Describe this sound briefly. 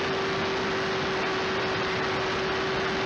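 Electric motor and propeller of a foam RC plane, heard from a camera on board.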